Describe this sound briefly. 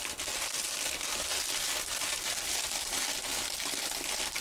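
Thin plastic snack packet crinkling continuously with many small crackles as a packet of byeolsatang (military star candy) is handled right at the microphone.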